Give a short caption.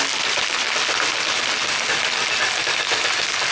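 Onion paste frying in hot oil in an iron karahi: a dense, steady sizzle with many small crackles and pops, just after a spoonful of the paste goes into the oil.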